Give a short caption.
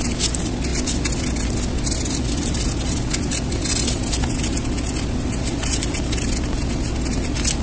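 Pencil scratching across paper in many short, quick strokes, over a steady low background hum.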